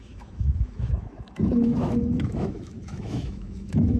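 Low knocks and rumbling, then, about one and a half seconds in, a Minn Kota electric trolling motor starts a steady humming whine that fades after about a second. The motor keeps coming up out of the water on its own, which the owner cannot explain.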